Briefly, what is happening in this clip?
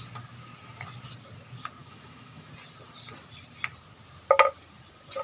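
Thin green bamboo tubes handled and tapped against each other: scattered light clicks and rubs.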